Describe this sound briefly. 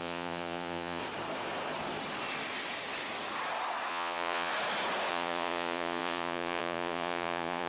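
Continuous jet engine noise on an aircraft carrier's flight deck.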